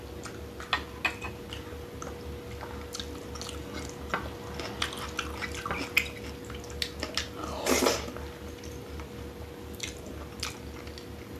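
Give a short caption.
Close-miked eating with the hands: chewing with wet mouth clicks and smacks on rice mixed with chicken curry gravy, and fingers squishing the saucy rice on a plate. Scattered sharp clicks.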